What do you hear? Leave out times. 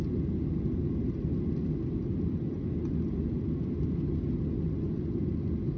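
Steady low roar of a jet airliner's engines and airflow heard inside the cabin while climbing after takeoff.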